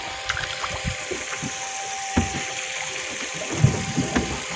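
Water sloshing and splashing against the side of a small fishing boat as a grouper is held in the water at the gunwale, with scattered light knocks, the loudest just before the end. A faint steady hum runs underneath.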